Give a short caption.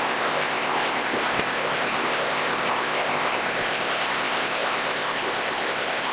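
Small mountain stream running over rocks in shallow cascades, a steady, even rush of water.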